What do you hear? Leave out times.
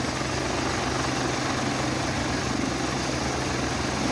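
Turbine helicopter running on the ground with its rotors turning, a steady engine and rotor sound.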